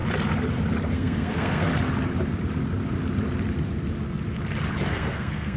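Harbour ambience around a warship: a steady low rumble with water washing and wind buffeting the microphone, with no whistle blast.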